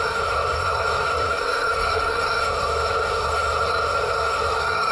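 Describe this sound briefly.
Blade 230S V2 RC helicopter's electric motor and spinning rotors heard from its own onboard camera: a steady high whine over a low rumble, holding nearly the same pitch throughout.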